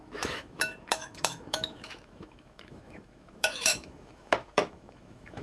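Metal spoon clinking and scraping against a glass bowl of noodles in broth, a dozen or so sharp ringing clinks, with a couple of short slurps of noodles from the spoon.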